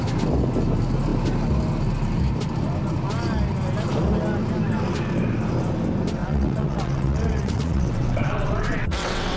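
Drag car's engine running loudly at the starting line, with a steady low rumble and a crackle from the exhaust, while people talk nearby.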